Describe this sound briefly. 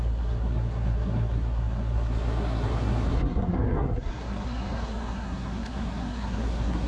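Payne central air conditioner condensing unit running: a steady low compressor hum under the even rush of the condenser fan.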